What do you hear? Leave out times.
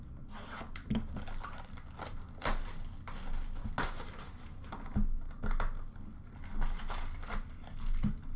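Plastic wrapping being torn off a box of Panini Recon basketball cards and the packs inside handled and opened.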